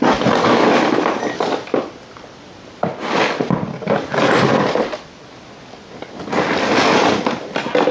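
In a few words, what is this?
clattering objects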